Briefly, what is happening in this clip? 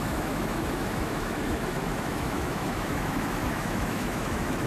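Ocean surf breaking and washing over shoreline rocks: a steady, loud rush of white water.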